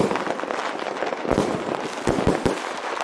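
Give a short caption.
Many fireworks and firecrackers going off at once across a town: a dense, unbroken crackling with frequent sharp bangs.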